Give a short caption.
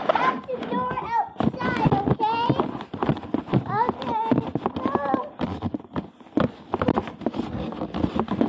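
A child's voice talking and vocalizing almost continuously in play.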